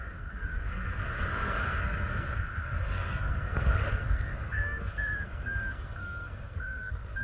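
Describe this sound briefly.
Paragliding variometer beeping in quick short pulses that step up and down in pitch, the sign of climbing in lift, over steady wind rushing on the microphone.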